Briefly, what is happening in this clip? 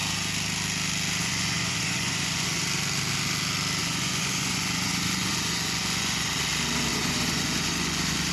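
Small petrol engine of a vibratory plate compactor running steadily at working speed while it settles freshly laid interlocking concrete paver blocks.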